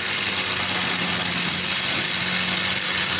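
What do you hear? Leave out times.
Engine of a lifted, Suzuki Samurai-bodied mud truck running under load as it drives through deep mud, its revs holding, wavering and rising again, over a steady hiss.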